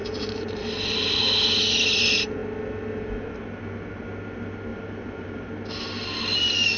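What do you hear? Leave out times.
Electric potter's wheel running with a steady hum.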